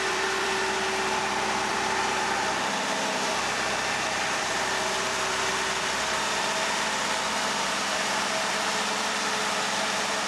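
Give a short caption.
Engine of a sling boat hoist running steadily while it lifts a boat out of the water.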